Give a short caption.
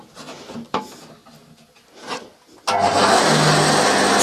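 A few knocks and rubs as a piece of wood is set down and slid on a bandsaw table.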